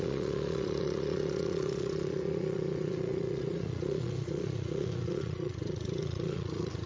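Small motorcycle engine running steadily, then turning uneven and pulsing about two to three times a second from about halfway in, with a hiss rising near the end.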